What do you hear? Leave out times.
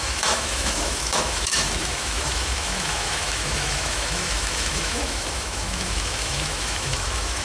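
Okra and beef frying in a stainless-steel wok.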